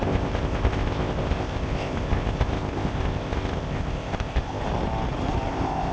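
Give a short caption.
Shifter kart's stock motocross Honda two-stroke engine running at racing speed, its pitch climbing again and again as it accelerates and dropping between the climbs.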